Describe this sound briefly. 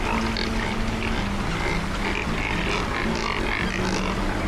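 A resting flock of Neotropic cormorants, terns and skimmers calling: a dense, unbroken chatter of many short, high calls, with low grunts of the kind Neotropic cormorants make.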